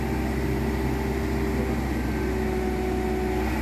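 Hitachi Zaxis 110 excavator's diesel engine running steadily, heard up close, with an even low hum.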